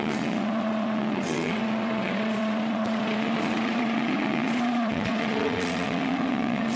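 Live indie rock band playing a loud, sustained distorted electric-guitar drone, held notes ringing under a dense wash, with cymbal strikes recurring roughly every second.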